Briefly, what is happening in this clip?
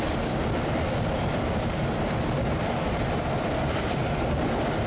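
Restored IRT low voltage (Lo-V) subway train running through the tunnel: a steady, loud rumble of wheels on rail and running gear, echoing off the tunnel walls.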